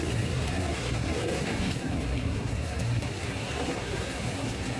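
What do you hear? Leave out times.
Heavy rain falling steadily on a tile roof.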